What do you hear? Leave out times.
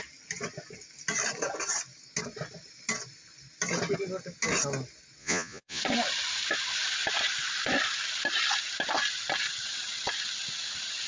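A steel spatula scraping and clinking in a wok of shredded cabbage, in separate strokes.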